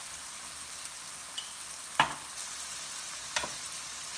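Mushrooms and onions sizzling in oil in an enameled cast-iron skillet, a steady hiss. Two sharp knocks cut through it, about two seconds in and again a second and a half later.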